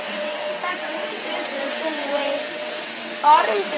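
A steady motor hum, like a household appliance running in the room, with faint voices under it and a child starting to speak near the end.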